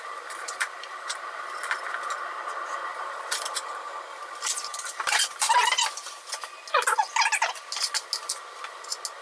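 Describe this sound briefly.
Kitchen handling sounds: scattered clicks and knocks of ceramic dishes and utensils being picked up and set down on a counter, over a faint steady hum.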